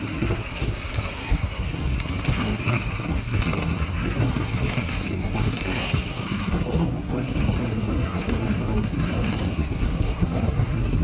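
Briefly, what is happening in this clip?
Wind rushing over the microphone of a mountain bike in motion, mixed with the clatter and knocks of tyres and frame over rough dirt trail.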